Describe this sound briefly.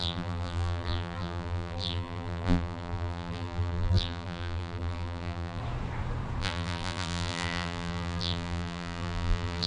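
Motorcycle engine running steadily with a low rumble.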